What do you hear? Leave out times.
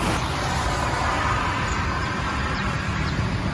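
Steady road traffic noise from a nearby avenue: an even rushing hum with a low rumble.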